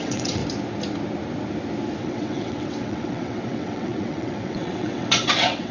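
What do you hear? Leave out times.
Metal spatula scraping and clanking against a wok while stir-frying sea cucumber and mushrooms.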